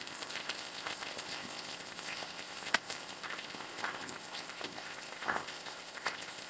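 Brook trout sizzling steadily in a frying pan over a campfire, with scattered small pops and crackles and one sharp click about three seconds in.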